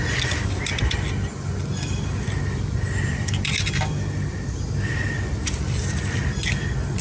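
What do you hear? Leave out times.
Small metallic clicks and clinks from a wrench on the front wheel-bearing adjusting nut and the hub of a 1983 Ford F-150, scattered irregularly, some with a short ring. The nut is being snugged a little at a time to take out the last of the bearing play.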